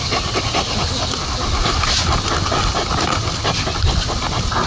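Dog panting hard from digging, quick short breaths, with a few sharp scrapes as it paws at the soil of the burrow.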